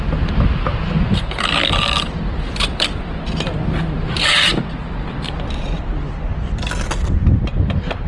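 A steel trowel scraping and rasping against a stone block and its mortar bed, in two short scrapes and then a third near the end, with light knocks and taps between them as the stone and a spirit level are set against the wall.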